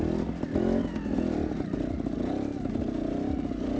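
Trials motorcycle engine running at low revs, its pitch wavering up and down as the rider feeds the throttle climbing a rocky hillside.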